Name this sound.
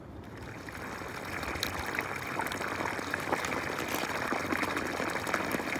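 water stream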